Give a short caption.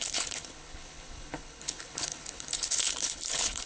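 Foil wrappers of Panini Select card packs crinkling and tearing as they are ripped open by hand, in many short, irregular crackles.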